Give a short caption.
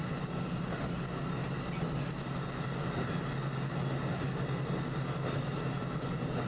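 Diesel train running steadily along the line, heard from inside the driver's cab: a constant low engine drone over the rumble of the wheels, with a sharp click from the wheels on the rail now and then.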